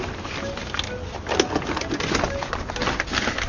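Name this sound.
plastic sheet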